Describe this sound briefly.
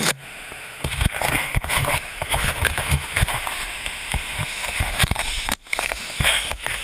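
Rubbing, bumping and knocking of a GoPro camera being handled and jostled, with indistinct voices in the background.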